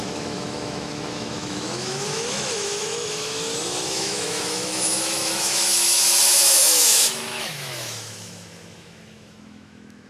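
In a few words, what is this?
drag car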